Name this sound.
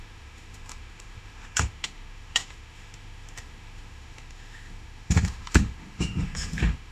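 tablet handling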